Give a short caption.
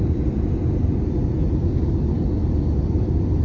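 Airliner cabin noise in flight: a steady, even rumble of engines and rushing air, heaviest in the low range.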